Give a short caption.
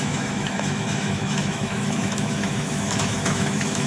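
Metal spoon stirring ice cubes in a glass of Sprite, giving a few faint clinks over a steady low hum.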